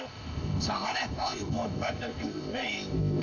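A man's voice over street traffic. A low vehicle rumble swells from about half a second in and is loudest near the end, as from a passing car or bus.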